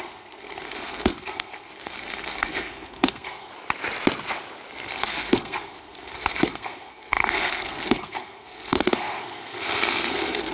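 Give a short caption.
Ghengis Fireworks Category 4 firework cake firing.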